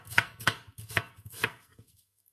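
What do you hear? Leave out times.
Kitchen knife chopping vegetables on a cutting board.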